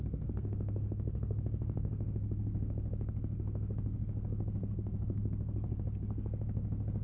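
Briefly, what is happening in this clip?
Albin Vega sailboat's inboard engine running steadily, a low even throb, pushing the boat along under power.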